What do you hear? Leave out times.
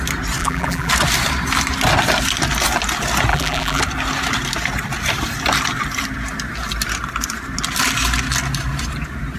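Chewing and mouth sounds of people eating soft-shell tacos, with many short clicks and crinkles from the paper wrappers.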